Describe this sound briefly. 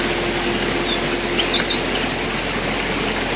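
Steady rushing water, an even hiss.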